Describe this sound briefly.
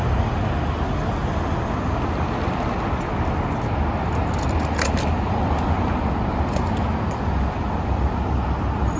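City street traffic: cars moving through an intersection, a steady low rumble of engines and tyres.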